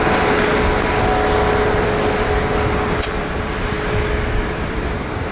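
Airbus A220-300's Pratt & Whitney PW1500G geared turbofan engines at taxi power, a steady whine over a rushing hum that slowly fades as the jet moves away. A single sharp click about three seconds in.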